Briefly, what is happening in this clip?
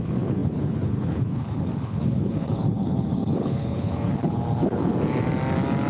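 Motorcycle engine accelerating hard through the gears.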